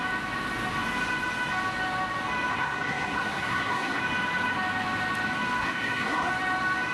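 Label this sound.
siren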